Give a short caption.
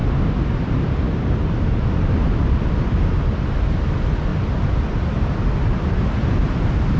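Wind buffeting the microphone with the Black Sea surf underneath: a steady low rumble without breaks.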